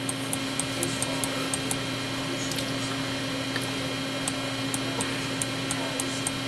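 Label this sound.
computer mouse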